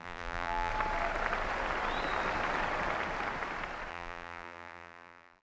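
Crowd applauding. It builds within half a second, holds, then fades and cuts off sharply shortly before the end.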